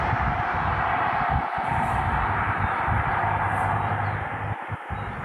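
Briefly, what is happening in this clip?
Road traffic.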